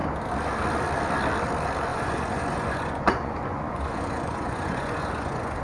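Bicycle chain running steadily over the rear cassette and derailleur pulleys as the rear wheel spins, with one sharp click a little over three seconds in. The chain is an old one due for replacement.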